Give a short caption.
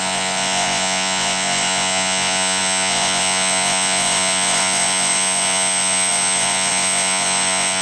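Steam-driven Tesla turbine with a 3-inch rotor spinning at high speed: a high whine over a steady rush of steam.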